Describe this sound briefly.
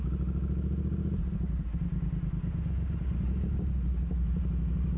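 Triumph Speed Twin 1200's parallel-twin engine running steadily under way.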